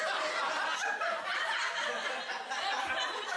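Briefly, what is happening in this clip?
People laughing and chuckling amid talk.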